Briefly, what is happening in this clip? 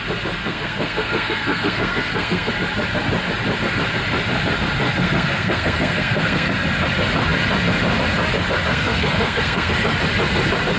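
Avonside saddle tank steam locomotive approaching with a train of vintage six-wheel coaches, its noise building steadily as it nears. After the engine has gone by.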